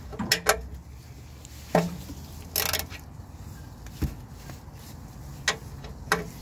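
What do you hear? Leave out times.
Ratchet wrench clicking as the 17 mm drain bolt on an oil pan is backed out.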